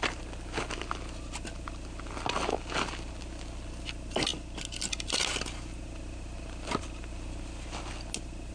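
Split firewood being dropped and set into a stone fire ring: a handful of separate sharp wooden knocks and clatters. Near the end a single short click of a long-necked lighter sparking to light the wood.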